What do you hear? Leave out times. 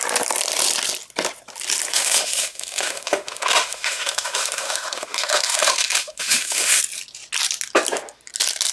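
Foil trading-card pack wrapper being torn open and crinkled by hand, in irregular bursts with a couple of short pauses.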